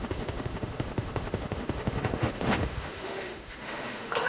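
Rapid, irregular light taps and scratches of a watercolour brush dabbing paint onto paper, easing off about three seconds in.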